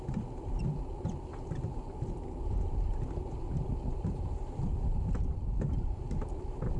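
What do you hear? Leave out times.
Wind buffeting the microphone of a handheld action camera as a steady low rumble.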